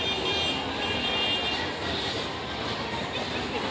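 Steady city street noise, mostly traffic, with a brief high whine in the first two seconds.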